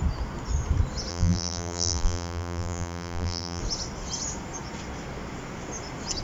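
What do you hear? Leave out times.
Small birds chirping in short, high, irregular calls over faint outdoor background noise. Low rumbles on the microphone come and go.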